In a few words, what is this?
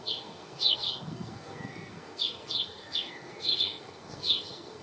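cow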